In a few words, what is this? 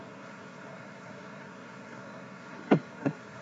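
hum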